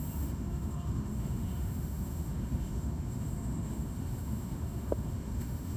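Lakeside ambience: a low steady rumble of wind on the microphone with faint high chirps and two small clicks. Right at the end a large bird hits the water with a splash.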